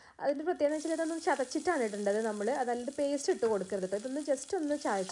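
Chopped ginger, garlic, green chili and curry leaves dropped into hot oil with mustard seeds and urad dal, sizzling from about half a second in. A woman talks over it the whole time.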